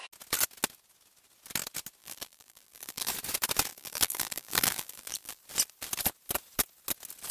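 Irregular light clicks, taps and rustles of hands handling small brake-line parts, with a paper parts bag crinkling.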